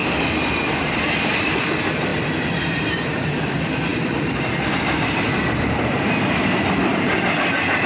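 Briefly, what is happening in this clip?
Intermodal freight train cars rolling past close by: steel wheels clattering over the rail joints, steady throughout.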